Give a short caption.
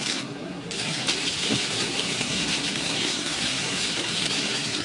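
Heavy rain hitting a car's roof and windscreen, heard from inside the cabin: a dense, steady hiss with a sharper tap now and then. The low hum of the moving car runs underneath.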